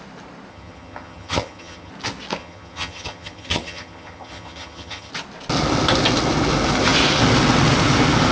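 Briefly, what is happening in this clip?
Kitchen knife chopping green onions on a wooden cutting board.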